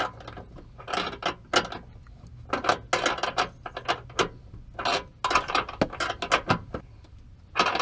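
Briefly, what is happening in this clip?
Ratchet wrench clicking in about six short bursts with pauses between, as the nuts on a battery tray's mounting bolts are run down and tightened.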